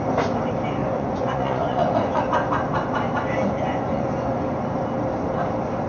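Cab noise inside a JR 209-series electric train: a steady hum with one constant mid-pitched tone, a sharp click just after the start and a run of light clicks and knocks between about one and a half and three and a half seconds in.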